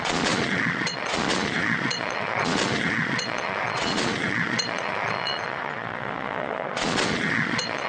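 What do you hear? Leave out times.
A BTR-80A's 30 mm turret autocannon firing a series of short bursts, with spent cases ejecting.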